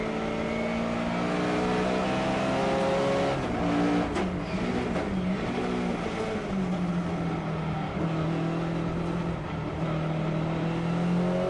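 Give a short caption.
Sunbeam Lotus rally-derived race car's four-cylinder engine running hard. Its pitch climbs through the gears and drops at each change, with several lifts and downshifts for corners.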